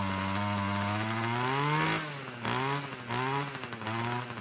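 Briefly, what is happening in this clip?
Homelite two-stroke string trimmer engine idling.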